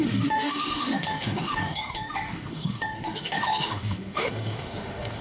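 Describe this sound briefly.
A pen full of goats bleating.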